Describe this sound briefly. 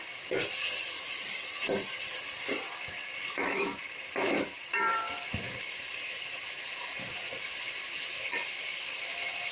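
Diced vegetables sizzling in hot oil in a pot, with a ladle stirring and scraping against the pot in quick repeated strokes.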